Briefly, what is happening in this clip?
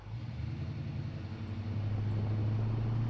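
Mercury Cougar's engine and exhaust running as the car drives, heard from the bonnet with wind rushing over the microphone.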